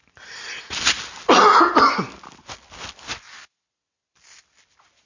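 A person coughing and clearing their throat: a run of harsh coughs over about three seconds, the loudest in the middle, then quiet.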